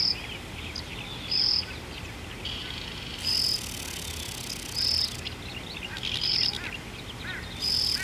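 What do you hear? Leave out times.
Birds calling.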